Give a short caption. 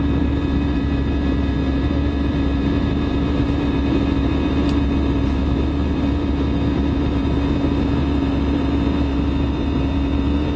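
Airbus A320 turbofan engine at climb thrust heard inside the cabin, a steady drone with several held tones: the buzzsaw noise of the fan blade tips running faster than sound.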